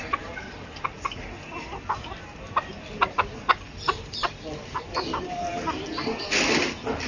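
Barbu d'Anvers bantam chickens pecking grain off a hard board, a string of sharp taps, with soft clucking. A brief louder rustle comes near the end.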